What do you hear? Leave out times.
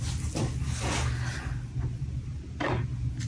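Irregular short scraping strokes of a hand-held spreader dragged across a canvas, spreading a coat of paint, over a steady low hum.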